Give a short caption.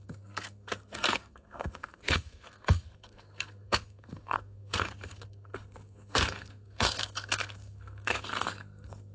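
A toy Grave Digger monster truck being crushed: a long run of sharp cracks and crunches as it breaks apart.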